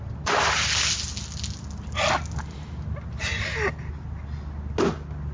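Ice water dumped from a plastic tub over a person: a loud splash about half a second in that dies away within a second, then a couple of shorter, softer sounds, and a sharp clack near the end as the plastic tub lands on the concrete.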